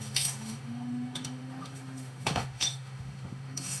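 Steel hand tools, a wrench and socket extension, clinking against each other and the steering parts while the inner tie rod is tightened: about five sharp metallic clinks spread out, over a steady low hum.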